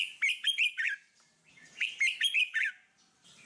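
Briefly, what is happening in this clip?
Red-whiskered bulbul singing.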